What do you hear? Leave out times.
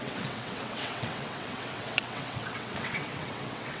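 Quarter Horse mare's hoofbeats loping over soft arena dirt, irregular soft thuds over a steady low rumble, with a few sharp clicks.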